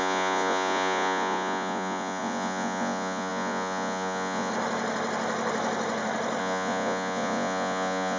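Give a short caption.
1961 Porsche 1600 air-cooled flat-four engine running on a test stand, idling steadily.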